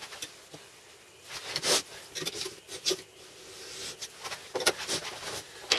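Pencil scratching short marking strokes on an MDF board, with light clicks and knocks of a steel square being shifted and set down. The strokes come singly at irregular intervals.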